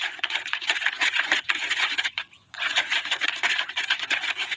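A plastic scoop stirring a milky liquid in a plastic basin, rubbing and scraping against the basin in quick strokes, with a short break about halfway through. The mix of rice water, milk and MSG is being stirred to dissolve.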